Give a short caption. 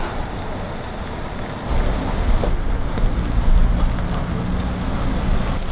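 Marinated ribs sizzling on a hot charcoal grill, a steady hiss over a low rumble.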